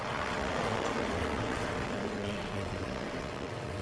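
Steady background noise with a faint low hum and no distinct events.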